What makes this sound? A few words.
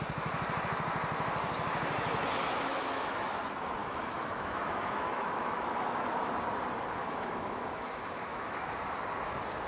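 jet engine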